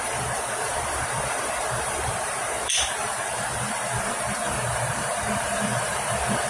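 Steady low room hiss with one sharp click about two and a half seconds in, as a small hard object is set down on the work table.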